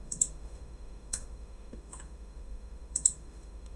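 Four short, sharp clicks about a second apart from a computer keyboard and mouse while code is pasted into an editor, over a faint low hum.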